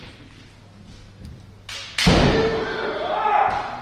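Naginata and shinai in a bout: a light knock just before two seconds in, then a loud crack with a foot stamp on the wooden floor as a strike lands, followed by a long shouted kiai of about a second and a half.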